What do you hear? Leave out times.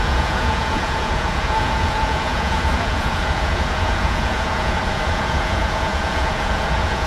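Electric regional passenger train running at speed, heard from inside the carriage: a steady rumble of wheels on the track with a constant whine over it.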